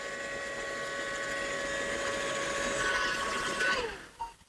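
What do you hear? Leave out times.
Electric heat gun running on high, its fan motor giving a steady whine over rushing air and growing gradually louder.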